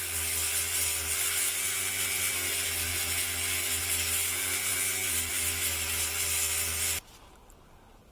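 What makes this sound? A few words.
rotary tool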